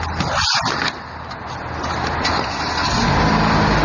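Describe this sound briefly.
A child climbing into a car's back seat: clothes rustling and bumping against the seat and door.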